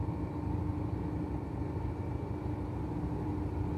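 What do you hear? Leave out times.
AEG Öko-Lavamat L88840 and Whirlpool FSCR70420 front-loading washing machines running a rinse-and-spin cycle side by side: a steady motor hum with a constant whining tone.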